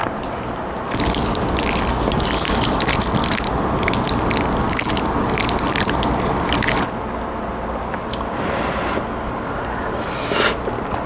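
Close-miked eating of creamy pasta: wet chewing and slurping clicks and smacks for about six seconds, starting about a second in. Near the end comes a short hummed "mmm" that rises and falls in pitch, the loudest sound.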